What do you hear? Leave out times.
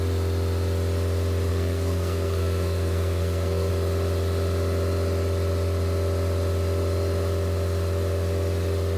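Viking 130 four-cylinder aircraft engine idling steadily just after its first start, being let warm up to temperature.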